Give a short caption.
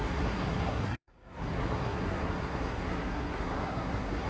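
Steady rush of a shallow river flowing along its bank.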